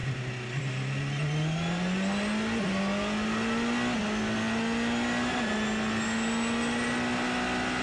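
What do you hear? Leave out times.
Onboard sound of a Porsche 919 Hybrid's turbocharged 2.0-litre V4 race engine. The engine note falls as the car slows for a corner, climbs in steps through several upshifts.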